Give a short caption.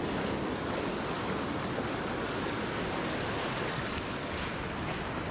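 Surf washing in over the sand in a steady rush, with wind buffeting the microphone.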